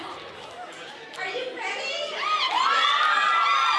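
Children shouting over crowd chatter, getting louder from about halfway in, with long high-pitched calls near the end.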